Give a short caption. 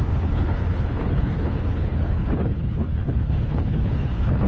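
Wind noise on the action-camera microphone over the steady running of a TVS Ntorq 125 scooter's single-cylinder engine at cruising speed, with a few brief swells of noise along the way.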